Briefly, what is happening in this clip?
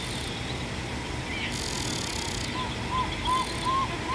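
Bush ambience: insects droning steadily at a high pitch.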